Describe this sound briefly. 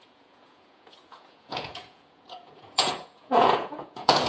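A metal storage cabinet being unlocked and its door pulled open.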